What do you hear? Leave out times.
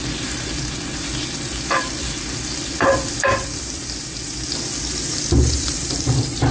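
Butter and pork lard melting and sizzling in a nonstick frying pan, a steady sizzle that builds slightly as the fat heats.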